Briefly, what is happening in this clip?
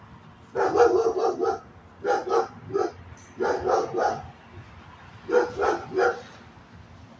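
Small puppy barking in short, high yaps, in quick runs of one to five with pauses between.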